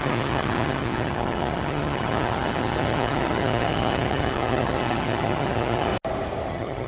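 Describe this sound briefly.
Jet engines of an Air China Airbus A330 running steadily at low power as it taxis.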